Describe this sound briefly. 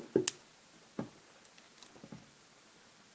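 Light, scattered clicks and taps of needle-nose pliers and copper wire against a paper template on a tabletop, as a bend in the wire crankshaft is reworked by hand.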